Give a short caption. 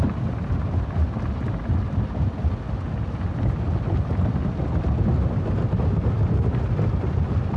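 Stone crusher breaking rock.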